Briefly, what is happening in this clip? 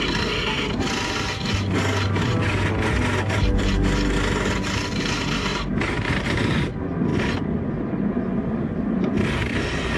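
Hand-held lathe gouge cutting spinning coconut wood: a steady scraping rasp of the tool edge peeling shavings off the turning blank.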